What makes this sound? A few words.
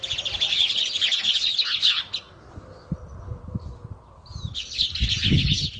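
sparrow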